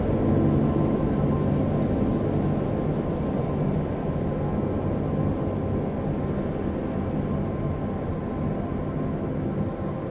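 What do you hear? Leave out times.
Dark ambient drone.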